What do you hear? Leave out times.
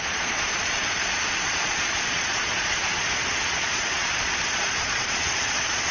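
Water pouring over a series of low stepped weirs in a small river, a steady rushing.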